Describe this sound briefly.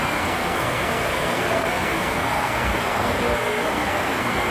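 Floodwater rushing down a paved street in heavy rain: a steady rushing of water.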